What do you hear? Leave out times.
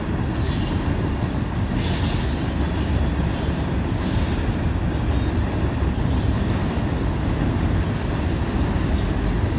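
Freight train's cars rolling across a girder railway bridge.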